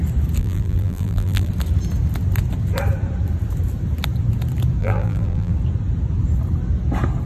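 A dog barking three times in the distance, short barks about two seconds apart, over a steady low rumble. Small sharp clicks run between them as a grey squirrel gnaws peanuts.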